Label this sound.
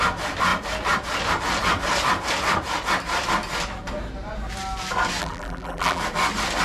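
hand saw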